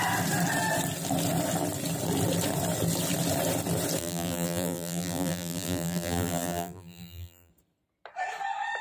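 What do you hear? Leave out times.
Tap water running onto hands and a piece of chicken stomach in a stainless-steel sink, splashing into a plastic colander.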